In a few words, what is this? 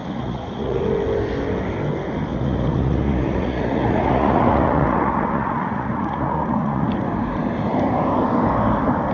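car traffic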